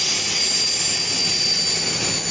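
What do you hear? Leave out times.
Cessna Citation II's twin Pratt & Whitney JT15D turbofans running at taxi power: a loud, steady jet roar with a high whistling whine.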